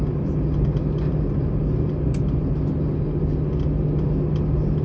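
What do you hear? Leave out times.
Steady cabin noise of an Airbus A321 taxiing, heard from a passenger seat.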